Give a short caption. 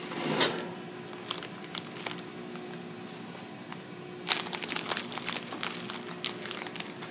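Fabric rustling and crinkling as it is handled and guided under an industrial sewing machine's presser foot, over the steady hum of the machine's motor.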